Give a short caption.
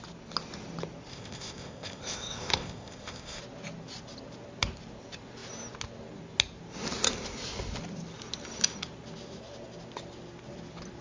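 Hobby knife blade scraping and nicking at the edge of a clear plastic model-kit windscreen, trimming off a thick leftover of the sprue: irregular sharp clicks and short scrapes.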